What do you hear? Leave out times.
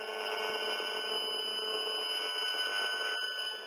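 Audio output of an Acoustimeter broadband RF meter: a steady mixture of demodulated pulsed microwave signals from mobile-phone masts, Wi-Fi and DECT cordless phones, heard as many held tones over a noisy bed.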